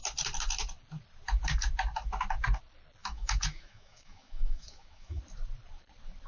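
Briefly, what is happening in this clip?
Typing on a computer keyboard.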